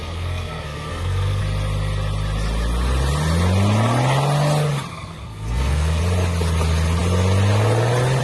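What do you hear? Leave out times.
Rock-crawling Jeep Wrangler's engine under load, climbing a rock ledge.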